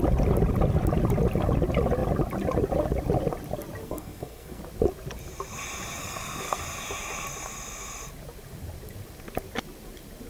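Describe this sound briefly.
Scuba regulator underwater.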